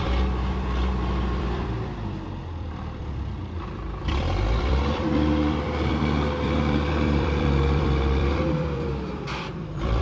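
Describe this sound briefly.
A 62 hp ACE tractor's diesel engine running hard under heavy load, straining to pull a trolley of about 200 quintals of cement bags out of mud.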